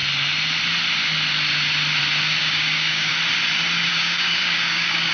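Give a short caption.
Turbocharged diesel engine of a green John Deere pulling tractor running flat out under full load as it drags a weight-transfer sled: a loud, steady roar with a high turbo whine on top.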